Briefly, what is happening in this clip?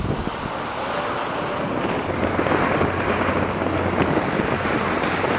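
Strong gusty wind buffeting the microphone over rough, choppy harbour water, swelling and easing in gusts, with a low steady hum underneath.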